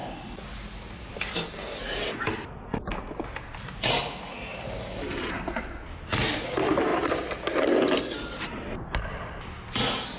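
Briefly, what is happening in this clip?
Fingerboard tricks on a hard surface.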